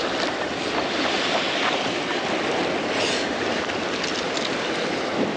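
Ocean surf washing onto a sandy beach, a steady rushing noise.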